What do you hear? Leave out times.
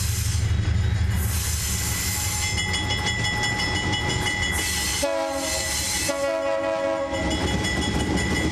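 Diesel locomotives of a freight train running with a steady low drone, sounding the horn for the level crossing.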